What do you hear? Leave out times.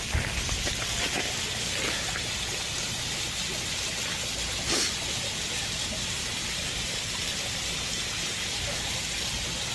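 Steady outdoor rushing hiss like running water.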